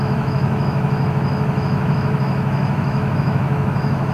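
A cricket chirping steadily, about three high chirps a second, over a steady low hum.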